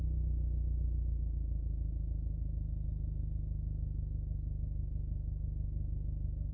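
Subaru WRX STI's turbocharged EJ20 flat-four idling steadily through an HKS Super Turbo Muffler exhaust, low and even.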